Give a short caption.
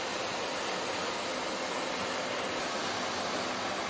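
Vacuum motor of a linear book scanner running steadily, sucking air through the slotted page-turning wedge.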